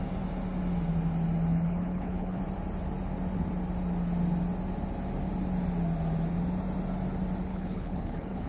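Engine running steadily, its hum wavering slightly in pitch.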